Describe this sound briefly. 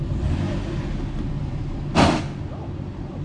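Jeep Wrangler's engine running steadily at low speed as it crawls along a dirt trail, a low rumble.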